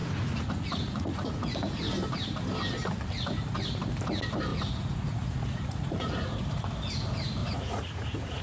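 Kitchen knife cutting through a raw beetroot held in the hand: a run of short crisp clicks and knocks, the loudest about halfway through. Birds call repeatedly in short falling chirps over it, in two spells.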